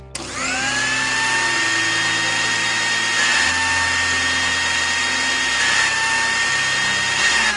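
Electric kitchen mixer grinder running: the motor starts suddenly and spins up to a steady high whine over a loud grinding rush, then winds down with a falling pitch near the end.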